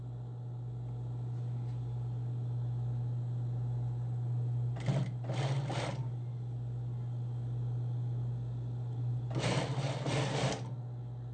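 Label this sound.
sewing machine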